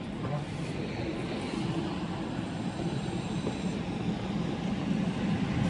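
City street ambience: a steady hum of traffic with indistinct voices of people nearby.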